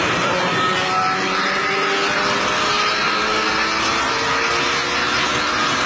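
Motorcycle engine running steadily at highway speed, its note drifting slightly up and down in pitch, under a constant loud rush of wind on the microphone.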